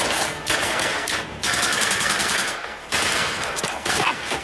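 Film firefight: rapid, overlapping gunfire from automatic weapons and rifles, several shots a second with short breaks, and a man shouting an insult about four seconds in.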